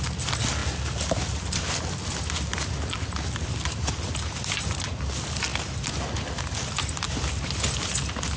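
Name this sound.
footsteps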